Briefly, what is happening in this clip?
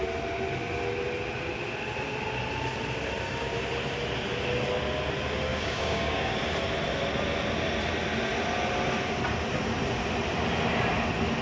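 Tokyu 1000 series train's GTO-VVVF inverter and traction motors whining as the train gathers speed, several tones rising slowly in pitch over the steady rumble of wheels on rails, heard from inside the car.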